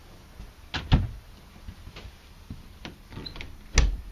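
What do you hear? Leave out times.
Wooden cabinet and interior doors of a travel trailer knocking and thumping shut.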